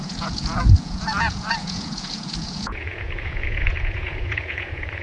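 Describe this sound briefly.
Canada geese honking.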